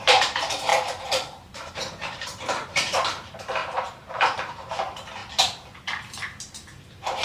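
Rummaging among small objects and packaging: irregular clattering and rustling, in quick uneven strokes.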